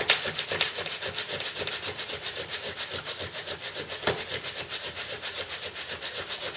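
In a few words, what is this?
sandpaper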